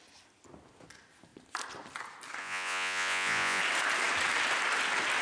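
Audience applause, building up about two seconds in and then holding steady. Before it come only a few faint knocks and rustles.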